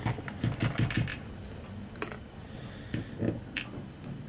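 Light clicks and taps of small plastic model parts and a tiny screw being handled and fitted together on a cutting mat: a quick run of clicks in the first second or so, then a few scattered ones.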